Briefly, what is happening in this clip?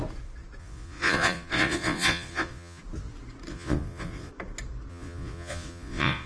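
Small metal parts of a Corvair front drum brake being fitted by hand: the shoes' hold-down pins, springs and retaining cups clicking and clinking against the steel backing plate and shoes. The clicks are irregular.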